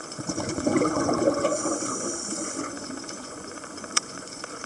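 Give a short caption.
Scuba diver's regulator breathing underwater.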